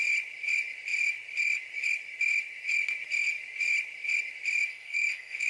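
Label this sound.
cricket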